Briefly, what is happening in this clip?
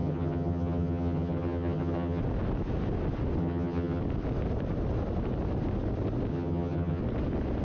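Steady road and wind noise of a car travelling at highway speed, a constant low rumble and hiss with no breaks.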